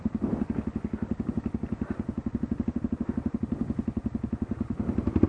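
Motorcycle engine running at low revs with an even, rapid chugging pulse, swelling louder briefly near the end as it is revved.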